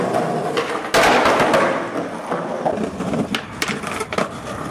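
Skateboard wheels rolling on concrete with sharp clacks of the board hitting the ground. The loudest clack comes about a second in and a few more follow later.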